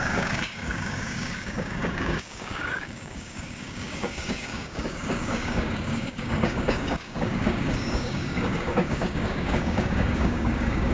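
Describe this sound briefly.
Passenger coaches of an Indonesian train rolling past close by: a steady rumble of wheels on rails, with clacks now and then as wheels cross rail joints.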